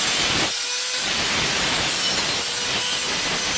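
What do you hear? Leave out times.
A handheld power tool cutting a rod.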